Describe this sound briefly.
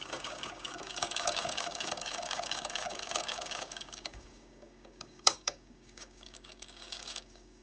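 93-year-old White Family Rotary treadle sewing machine stitching at a steady pace, a fast even clatter of needle and rotary hook, running smoothly after being cleaned and restored.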